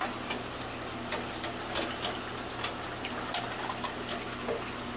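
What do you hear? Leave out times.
Water splashing and sloshing as a fish net is worked through an aquarium and fish are tipped into buckets, with scattered sharp knocks and splashes. A steady low hum runs underneath.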